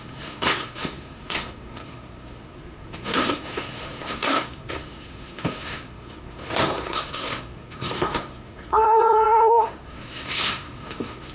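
Plastic packaging and cardboard rustling and crinkling in short bursts as items from a parcel are unwrapped and handled. About eight and a half seconds in there is one brief, steady pitched sound lasting under a second.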